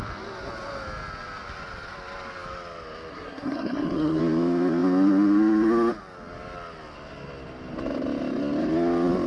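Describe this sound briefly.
2001 Honda CR125R two-stroke single-cylinder engine revving up again and again under acceleration.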